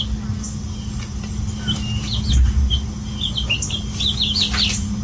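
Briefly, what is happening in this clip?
Couple-week-old baby chicks peeping: many short, high chirps all through, with a few sharp knocks.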